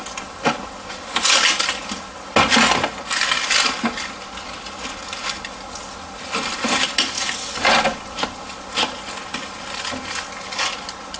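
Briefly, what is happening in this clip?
Irregular plastic clicks, knocks and rustling as a flexible hose and its orange universal adapter are worked onto the outlet of a Ryobi 40V leaf vacuum.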